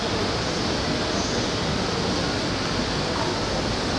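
Steady ambience of a railway station platform: an even rushing noise with no distinct events.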